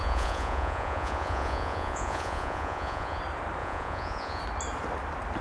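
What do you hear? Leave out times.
Footsteps on a dirt woodland trail over a low steady rumble, while a small bird chirps over and over in short rising-and-falling notes.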